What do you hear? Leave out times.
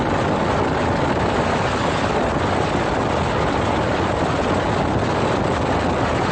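Can-Am Outlander XMR ATV engine running.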